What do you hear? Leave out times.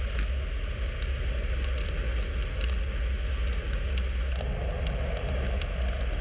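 Steady wind rush and road rumble on the microphone of a handlebar-mounted camera on a road bike moving at about 40 km/h.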